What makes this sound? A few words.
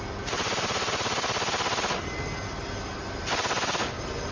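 machine gun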